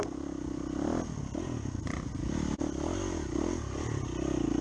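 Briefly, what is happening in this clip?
Dirt bike engine, heard from a camera on the bike, revving up and down as it is ridden along a bumpy dirt trail, with scattered knocks and rattles from the bumps.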